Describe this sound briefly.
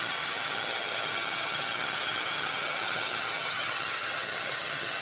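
Handheld craft heat tool running steadily, its fan blowing hot air to dry wet chalk paste: an even rushing whir with a faint steady whine.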